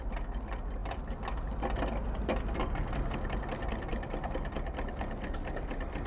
Caudebec-en-Caux, France - Fountain
Catching water to a Bayard fountain, because we don't have any liter of water, bottles are empy !